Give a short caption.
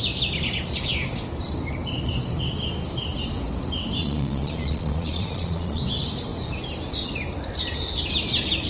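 Several small songbirds singing and chirping at once, a continuous chorus of quick trills and repeated high notes, over a steady low background rumble.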